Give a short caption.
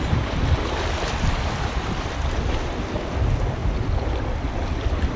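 Fast-flowing river water rushing and splashing around a kayak's bow as it drifts through riffles on a high river, with wind buffeting the microphone in a steady low rumble.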